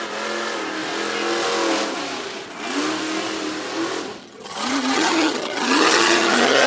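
Mega truck engine revving hard, its pitch climbing and falling several times as the truck races over the mud and dirt course. The loudest climb, about five and a half seconds in, cuts off abruptly before the engine picks up again.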